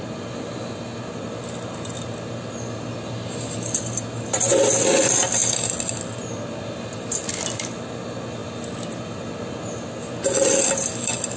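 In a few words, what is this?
spoon and cup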